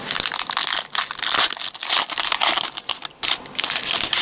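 A trading-card pack's wrapper being torn open and crinkled by hand: a quick run of irregular crackles and rips.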